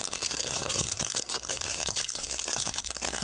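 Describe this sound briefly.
Paper tissue being crumpled by hand close to the microphone.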